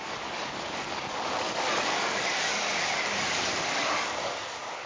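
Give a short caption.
Express passenger train passing through the station at speed.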